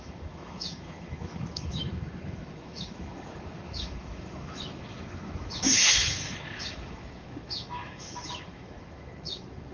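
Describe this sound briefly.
Bus passing with a low engine rumble.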